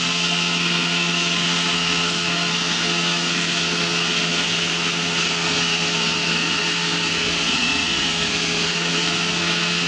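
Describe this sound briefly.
Ultralight trike's engine and pusher propeller running at a steady cruise drone in flight, with a steady rush of wind over the microphone.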